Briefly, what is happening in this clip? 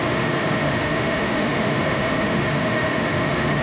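A machine running steadily: an even rushing noise with a constant whine in it, unchanging throughout.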